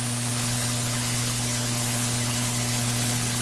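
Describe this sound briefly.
Loud steady electrical hum with a steady hiss, cutting in suddenly: mains hum and noise on the broadcast audio line.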